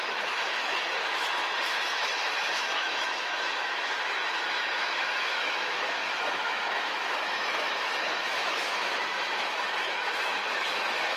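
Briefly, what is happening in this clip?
Freight train cars rolling past, steel wheels clicking over the rail joints in a steady continuous rumble.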